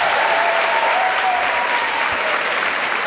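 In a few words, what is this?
audience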